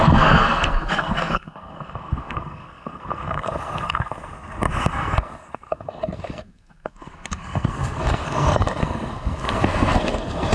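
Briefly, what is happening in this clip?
Underwater noise of a swimmer moving through reeds in a pond: water sloshing and rubbing against the camera.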